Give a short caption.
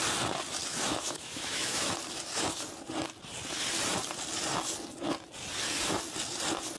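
Close-up crunching bites into chunks of compacted, refrozen powdery ice, with a crumbly crackle as the ice breaks apart.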